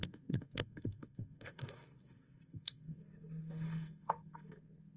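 Irregular sharp taps and clicks of a stylus on a tablet screen as someone writes by hand.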